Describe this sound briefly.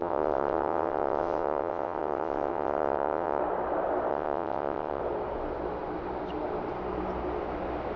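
C-130H Hercules's Allison T56 turboprop engines running on the runway, a steady drone, with the number 2 engine shut down.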